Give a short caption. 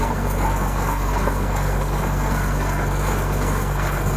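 Shrimp trawler's diesel machinery running with a steady deep hum.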